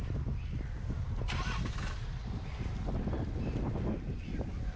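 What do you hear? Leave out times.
Wind rumbling on the microphone of a camera moving along a road, mixed with the noise of wheels rolling over brick paving.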